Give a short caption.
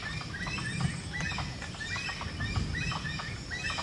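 Outdoor natural ambience: many small high bird chirps throughout over a steady high tone.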